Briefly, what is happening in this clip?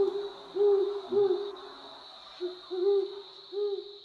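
Owl hooting: a run of short low hoots, each rising and falling in pitch, some in quick pairs, over a steady thin high-pitched drone.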